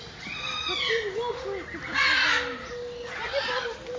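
Harsh animal calls: a pitched, arching call about half a second in, then a loud, rasping squawk a little past the middle and a shorter one near the end.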